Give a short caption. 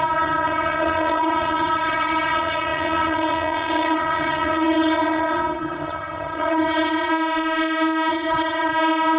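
Electric multiple unit train's horn sounding two long single-tone blasts.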